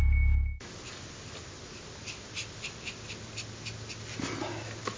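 A deep hum with a high steady tone from the logo sting fades and cuts off within the first second. After that come faint soft taps and scratches of a watercolour brush working on paper, a little louder near the end.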